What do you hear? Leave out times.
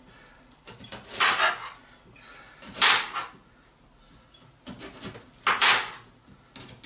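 Kitchen knife cutting through raw carrots on a plastic chopping board.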